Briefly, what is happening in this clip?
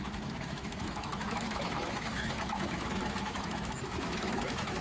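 Small wooden water wheel turning in its concrete pit, its mechanism clattering steadily over the splash of the water driving it.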